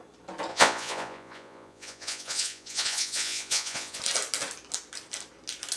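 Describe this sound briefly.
Trading card packaging being handled and torn open.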